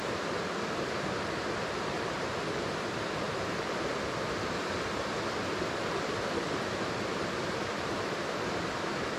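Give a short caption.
Steady rush of a small mountain creek running over rocks and riffles.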